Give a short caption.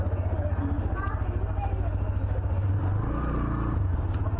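Motorcycle running slowly in low gear, a steady low engine and wind rumble on the camera microphone.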